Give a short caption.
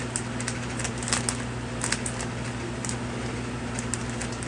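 Plastic poly mailer bag crinkling and rustling as it is shaken, a scatter of irregular crackly clicks over a steady low hum.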